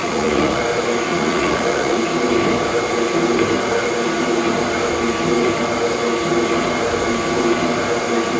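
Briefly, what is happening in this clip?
Kasto PSB 4 power hacksaw running, its electric motor humming steadily under the churning of the drive and the reciprocating saw bow.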